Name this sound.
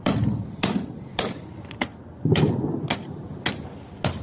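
hatchet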